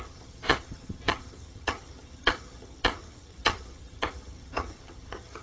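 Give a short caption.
Steady, even ticking.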